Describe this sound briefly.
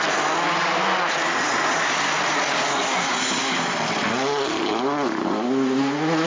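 Rally cars at race pace, one after another: engines revving hard and falling back through gear changes as they drive past.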